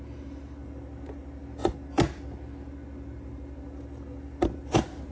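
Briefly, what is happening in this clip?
An onion being chopped small.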